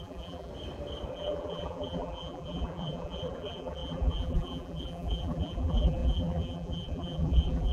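Crickets chirping steadily at about three chirps a second, over a low rumble.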